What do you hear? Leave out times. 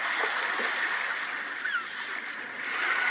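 Small sea waves breaking and washing up a sandy beach.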